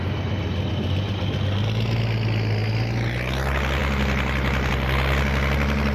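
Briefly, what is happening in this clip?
Zetor tractor's diesel engine running steadily under load while pulling a plow.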